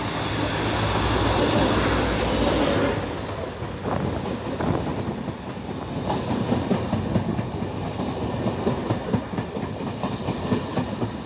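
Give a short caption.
A Henschel locomotive's horn gives one long blast.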